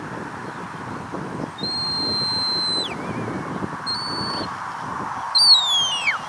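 Sheepdog handler's whistle commands to a working border collie: a long steady high note that drops off at the end, a short note, then a louder note sliding steeply down. A faint steady outdoor hiss lies underneath.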